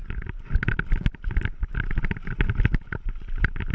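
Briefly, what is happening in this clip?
Mountain bike ridden over rough dirt singletrack, picked up by a handlebar-mounted camera: a continuous clatter of rapid knocks and rattles from the bike jolting over roots and bumps, over a low rumble of tyres on dirt.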